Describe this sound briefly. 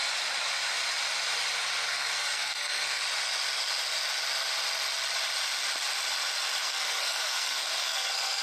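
A turbocharged International Harvester farm tractor's diesel engine runs hard under full load, pulling a weight-transfer sled through the dirt. The mechanical din stays loud and steady throughout.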